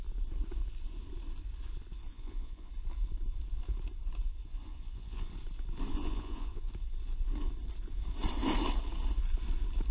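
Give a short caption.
Snowboard sliding down a groomed slope, its edges scraping the snow, under a steady low rumble of wind on an action camera's microphone.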